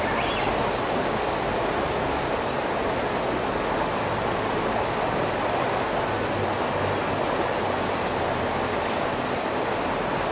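Mountain stream running over rocks and through a shallow riffle: a steady, even rush of water.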